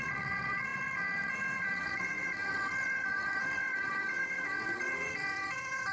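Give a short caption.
Siren of a Volkswagen Touran ambulance rapid responder on an urgent run: a loud two-tone siren alternating between high and low notes, which gives way to steadier tones.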